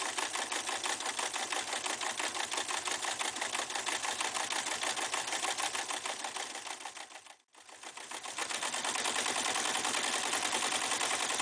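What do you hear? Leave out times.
Reads 300 zigzag sewing machine stitching through a thick leather strap with a fast, even rattle.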